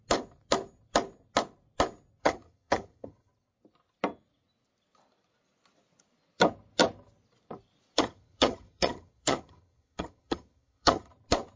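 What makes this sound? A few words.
wood chopping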